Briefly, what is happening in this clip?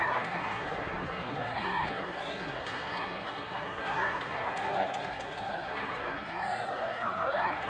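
Basketball gym crowd noise: many voices calling and cheering at once, with short squeaks of sneakers on the hardwood court and the ball being dribbled.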